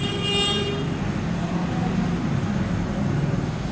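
A short horn toot in the first second, then the steady low rumble of a vehicle engine and road traffic.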